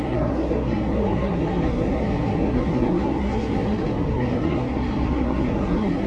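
Steady drone of a crab fishing boat's engine and pot-hauling machinery running, an even, unbroken hum.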